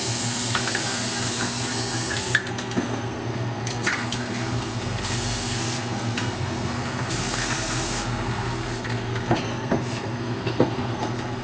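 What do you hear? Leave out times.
Aerosol spray paint cans hissing in four bursts.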